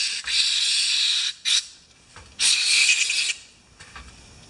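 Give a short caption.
Aerosol carburetor cleaner sprayed through a red extension straw into a small brass fuel shut-off valve to clear its passage. It hisses in a few short spurts.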